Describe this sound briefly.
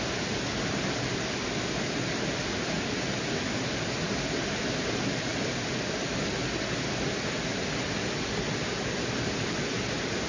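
Steady rush of flowing water: an even, unbroken hiss with no changes in level.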